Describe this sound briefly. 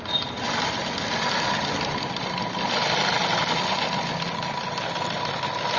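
Industrial sewing machine with a tape-binder attachment running steadily while stitching black binding tape around the edge of a shoe-upper piece.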